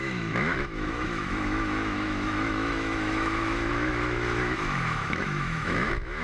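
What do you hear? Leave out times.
Motocross bike engine revving hard, rising and falling repeatedly through the gears.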